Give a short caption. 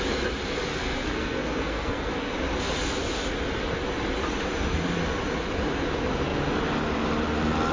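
SEPTA Silverliner IV electric multiple-unit train rolling past on snow-covered track: a steady wheel-on-rail rumble and clatter.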